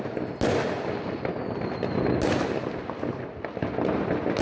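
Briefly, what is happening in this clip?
New Year's Eve fireworks.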